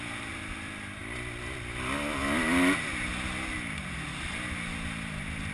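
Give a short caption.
2011 Kawasaki KX250F's four-stroke single-cylinder engine revving up and down through the gears at race pace, the pitch rising and falling over and over.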